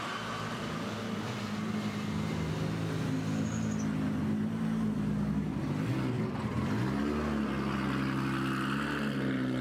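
Highly tuned Nissan GT-R's twin-turbo V6 running at low revs as the car pulls away slowly. Its pitch dips and then climbs about seven seconds in, holds, and falls again near the end.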